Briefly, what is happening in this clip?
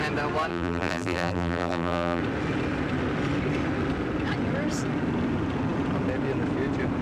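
Steady road and engine noise inside a moving car.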